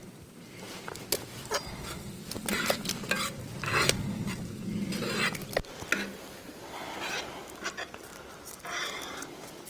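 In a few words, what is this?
knife chopping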